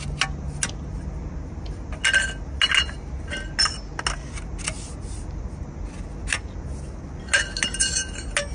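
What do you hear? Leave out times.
Tent pole sections knocking and clinking together as they are handled and slotted into their ferrules: scattered sharp clicks, a few of them ringing briefly like metal.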